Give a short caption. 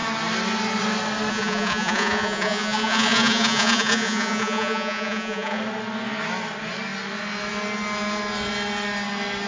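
Several tuned two-stroke racing scooters lapping a circuit, engine pitch rising and falling as they accelerate and slow for the corners over a steady drone.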